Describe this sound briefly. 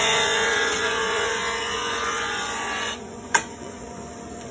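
Benchtop jointer running, its cutterhead planing a rough board of firewood.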